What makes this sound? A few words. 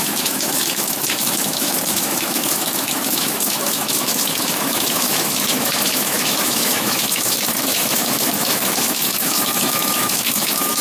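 dripping water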